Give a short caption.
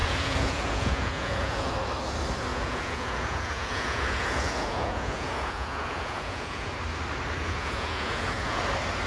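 Distant twin-engine jet airliner on approach, a steady low rumble of its engines under road-traffic noise, with a few passing swells and wind on the microphone.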